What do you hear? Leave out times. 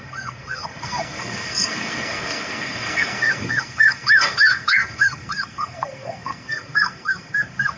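Young puppy whimpering.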